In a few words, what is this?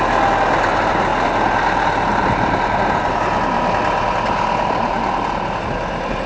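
wheel loader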